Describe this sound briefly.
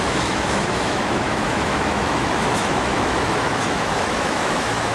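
Steady city street traffic noise, with buses and cars running.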